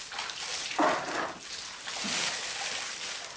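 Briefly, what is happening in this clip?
Sticky rice and jackfruit strips being tossed and mixed by hand in a bamboo basket: a loud, steady rustling hiss of rice grains sliding and falling, with hands in plastic bags crinkling.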